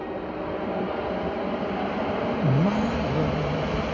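Low-flying Canadair amphibious water-bomber aircraft over a river, their turboprop engines making a loud, steady rumbling drone. The drone's pitch dips and comes back up about three quarters of the way in.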